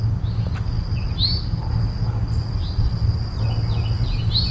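An insect's steady high-pitched trill with a few short bird chirps, over a low steady rumble.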